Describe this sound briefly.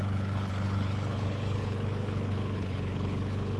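Kohler XT675 single-cylinder engine on a Toro push mower running steadily just after starting, while its engine speed is being adjusted at the carburetor linkage because the RPM seemed low.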